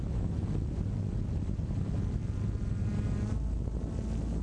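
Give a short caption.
Camera drone's electric motors and propellers whirring, their pitch wavering up and down as the craft manoeuvres.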